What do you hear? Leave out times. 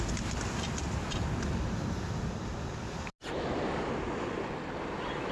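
Sea surf washing over jetty rocks with wind buffeting the microphone, a steady rumbling wash.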